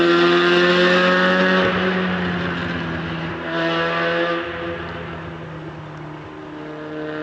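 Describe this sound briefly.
Citroën Saxo rally car's four-cylinder engine driven hard at high revs. Its pitch climbs and drops back at each upshift.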